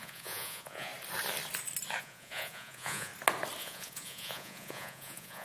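French bulldog playing with a broom: irregular scuffs, scrapes and swishes on the floor, with one sharp knock about three and a half seconds in.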